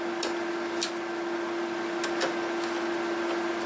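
A screwdriver working a screw into the plastic battery cover of an Aiwa boombox, giving four short sharp clicks, two of them close together near the middle, over a steady hum.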